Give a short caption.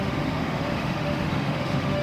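Steady airliner cabin noise, an even rushing hum with a faint steady tone running through it, and a few faint clicks.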